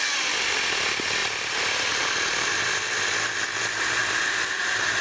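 Cordless 18-volt one-handed mini chainsaw with an 8-inch bar cutting through a log about 15 cm thick: a steady motor-and-chain whine with the rasp of the chain in the wood. It runs without bogging down, cutting with no strain even with the whole bar buried in the cut.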